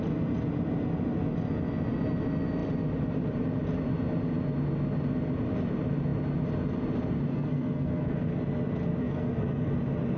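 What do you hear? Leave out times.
HondaJet light business jet in flight.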